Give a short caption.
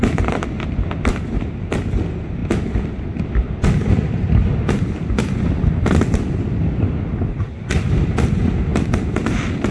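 Fireworks display.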